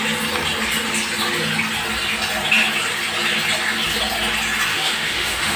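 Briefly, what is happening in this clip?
Water running and splashing steadily in a fish tank, with a faint steady low hum beneath it.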